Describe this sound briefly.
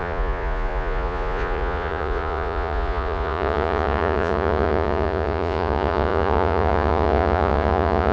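A diesel-hauled passenger train approaching and passing: the leading Class 37 locomotive's English Electric V12 engine grows steadily louder.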